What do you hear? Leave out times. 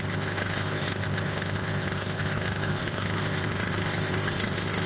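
Engine of a motorised wooden bangka boat running steadily under way, an even, unchanging drone.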